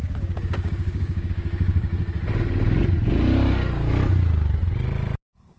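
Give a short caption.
Suzuki KingQuad 400's 376 cc single-cylinder four-stroke engine idling with a pulsing beat.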